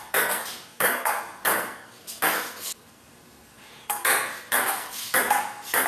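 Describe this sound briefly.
Table-tennis rallies: a celluloid ping-pong ball clicking off rubber paddles and bouncing on a STIGA table, in a quick, even run of sharp clicks.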